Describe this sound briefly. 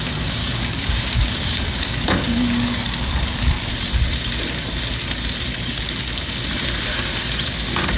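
Food sizzling on a grill, a steady hiss with a few light clicks scattered through it.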